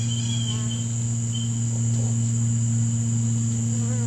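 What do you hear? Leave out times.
Steady high-pitched insect chorus over a steady low hum.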